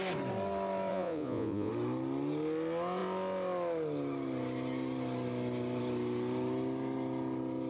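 Motorcycle engine revving at a street race. Its pitch drops, climbs and falls again, then holds steady at a constant speed for the last few seconds.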